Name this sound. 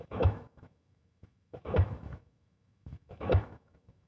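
pile driver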